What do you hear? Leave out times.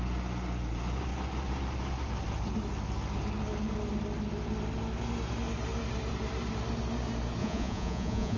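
Diesel engines of a Sonalika Tiger 55 4WD and a Massey Ferguson 9500 tractor running hard as the two pull against each other under heavy load.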